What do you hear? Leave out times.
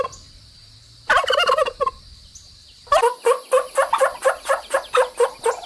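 Domestic turkeys gobbling.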